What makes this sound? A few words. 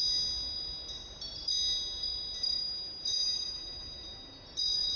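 wind chime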